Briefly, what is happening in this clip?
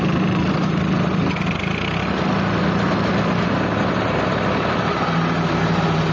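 Steady rush of surf breaking on the beach.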